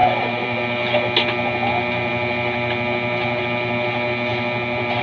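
Steady electrical hum made of several fixed tones, with a faint click about one and a half seconds in.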